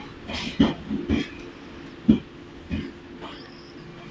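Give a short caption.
Jōshin Electric Railway electric train creeping past the platform on a shunting move.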